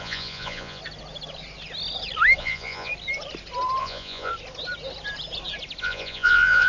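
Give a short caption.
Several birds singing and chirping: many short rising and falling whistles and quick trills, over a faint steady low hum of the soundtrack.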